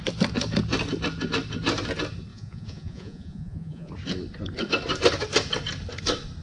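Rapid metal clicking and clattering in two bursts of about two seconds each, over a steady low hum, as a cylinder head is worked loose from a Gen 3 LS 5.3 V8 block.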